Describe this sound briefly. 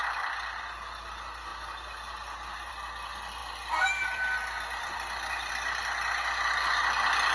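Diesel railcar engine sound from a DCC sound decoder in an HO-scale Kiha 40 model, played through the model's small speaker as the railcar pulls away.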